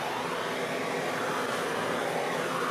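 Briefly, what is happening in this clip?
Handheld heat tool running with a steady rushing noise, played over freshly poured epoxy resin to draw out the bubbles.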